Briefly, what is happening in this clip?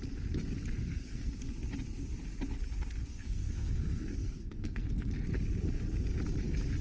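Mountain bike descending a dirt trail, heard from a GoPro.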